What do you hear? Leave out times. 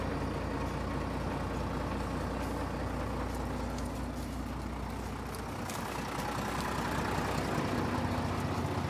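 A compact tractor's diesel engine running steadily.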